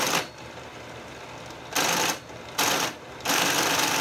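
Benchtop drill press running with its bit fed into a clamped metal bar: four loud bursts of the bit cutting metal, the last and longest near the end, with the motor running steadily between them.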